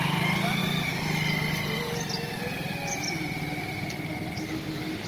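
Small commuter motorcycle engine running as the bike pulls away and rides off, its steady note growing fainter after about a second.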